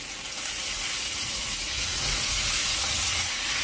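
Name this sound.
frying food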